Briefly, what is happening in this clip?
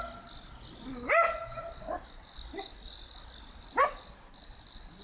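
A dog barking.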